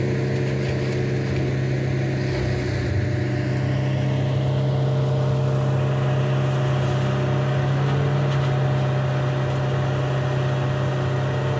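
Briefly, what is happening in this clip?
Caterpillar 226 skid steer's diesel engine running steadily, driving a UEMME Scorpion 1600 front shredder whose rotor is mulching brush and grass.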